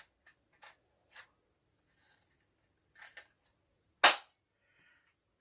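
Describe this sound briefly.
Cheap plastic airsoft pistol being worked by hand, unloaded.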